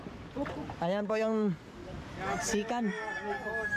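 Men's voices shouting long, drawn-out calls while moving the boat by hand, with several voices overlapping in the second half.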